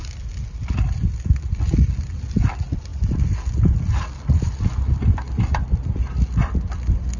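A spatula stirring and scraping cooked rice in a frying pan on a portable gas camping stove: a series of irregular knocks and scrapes, roughly one or two a second, over a steady low rumble.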